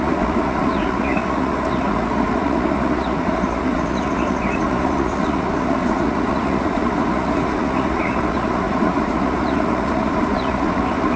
District d'Aurangabad, Maharashtra, Inde - Peaceful Ajanta
Close to the Ajanta 5th century Buddhist caves flows a river.
Maharashtra, India, October 2015